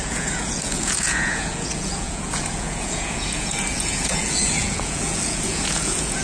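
Outdoor ambience: a steady low background rumble with a few short harsh bird calls, near the start, about a second in, and near the end. One sharp click comes a little past the middle.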